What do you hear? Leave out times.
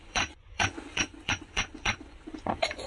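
A tumbler knocked down repeatedly over a brake booster piston to seat the diaphragm's lock ring.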